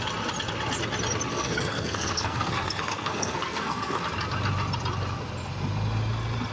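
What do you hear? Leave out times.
Diesel engines of heavy earthmoving machines working soil, running steadily under a broad mechanical clatter.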